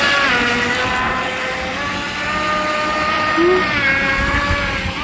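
Joysway Bullet RC speedboat's water-cooled 2815 1900KV brushless outrunner motor, on a 4S LiPo, whining steadily at speed across the water, the pitch shifting a little about four seconds in.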